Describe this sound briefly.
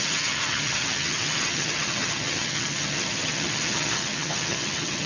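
Fish frying in hot oil in a kazan: a steady sizzle and crackle of oil, changing abruptly in texture a couple of times.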